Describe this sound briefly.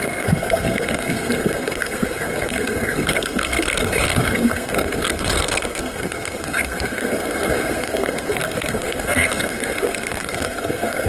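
Underwater ambience recorded by a GoPro lodged in a coral on the sea floor: a steady wash of water noise with many scattered faint clicks.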